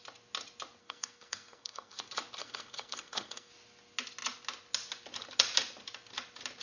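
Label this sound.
plastic parts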